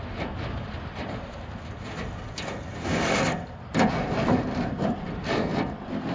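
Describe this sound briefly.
Black tape being pulled from the roll and wrapped around the bathroom exhaust fan's duct joint, with irregular rustling, rubbing and small knocks of handling.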